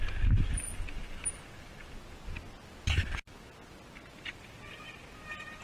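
Mountain bike rolling over a rough trail, heard on the rider's action camera: rumble with a hard knock about half a second in and another burst of noise a little later. Then the sound drops abruptly to a much quieter stretch with only faint high tones and a few light ticks.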